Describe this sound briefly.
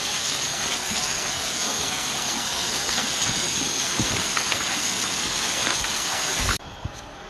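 Small waterfall pouring off a rock ledge onto the ground below, a steady splashing rush.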